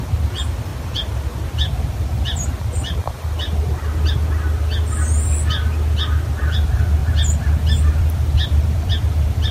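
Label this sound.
bird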